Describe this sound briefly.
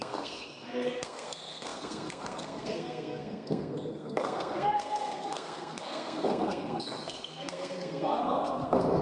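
Basque pelota ball repeatedly striking the walls and floor of an indoor court and being hit back, sharp impacts that echo in the hall, with voices throughout.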